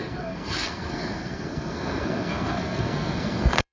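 Shallow surf washing and churning around the recorder, with wind buffeting the microphone. A low thump comes near the end, and the sound then cuts off abruptly.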